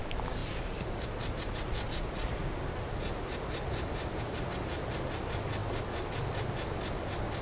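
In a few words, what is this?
insect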